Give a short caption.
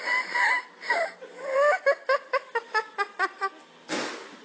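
High-pitched laughing: two drawn-out laughs.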